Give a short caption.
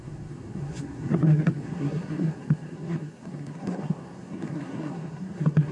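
A boat's motor hums steadily at low pitch. A few sharp knocks and clicks come from tackle being handled on the deck.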